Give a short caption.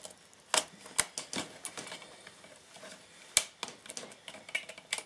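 Plastic clicking and snapping as a Toshiba laptop keyboard is levered out of its retaining clips with a small screwdriver and a Stanley knife blade, the keys clacking as it flexes. Irregular sharp clicks throughout.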